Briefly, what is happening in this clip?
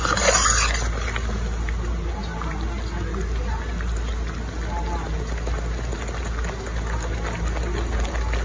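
Metal spatula stirring and scraping a thick tomato and ground-spice masala sizzling in oil in a metal kadhai.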